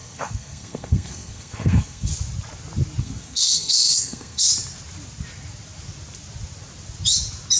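Baby long-tailed macaque giving short, high-pitched squeals in two bursts of two and a half, about three seconds in and again near the end, the distress cries of a baby whose tail is held by an adult male.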